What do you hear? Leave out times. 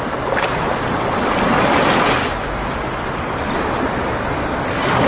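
Ocean surf: a steady wash of waves.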